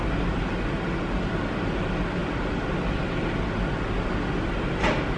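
Steady room tone: an even low hum and hiss with no distinct event, and a faint short sound about four and a half seconds in.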